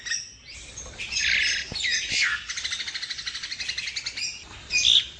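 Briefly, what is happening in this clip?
Black myna (sáo đen) calling.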